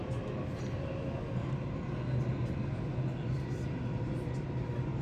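Dubai Metro train running between stations, heard from inside the carriage: a steady rumble with a low hum.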